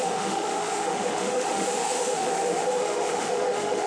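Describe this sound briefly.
Electric centrifugal blower running steadily, drawing loose expanded polystyrene beads through a flexible duct, with a steady hum of air and a held mid-pitched tone.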